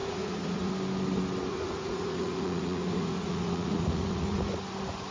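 2013 Yamaha 8 hp four-stroke twin-cylinder outboard, fitted with a 9.9 hp carburetor, running steadily at speed with a constant hum. Water rushes from the wake and wind beneath it.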